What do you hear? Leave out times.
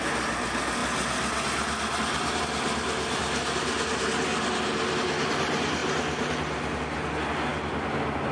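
Two EMD GP38-2 diesel locomotives, each powered by a 16-cylinder two-stroke EMD 645 engine, pass close by with a steady engine drone.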